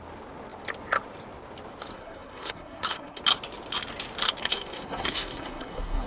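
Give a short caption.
Small hard containers clicking and clattering against each other as a hand rummages through a fabric pouch and pulls one out.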